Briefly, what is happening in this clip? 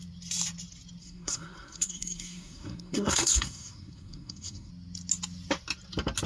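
Small metal binder clips clicking and jangling while a glued kraft-cardboard piece clamped with them is handled, with cardboard rubbing.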